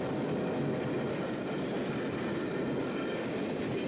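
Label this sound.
freight train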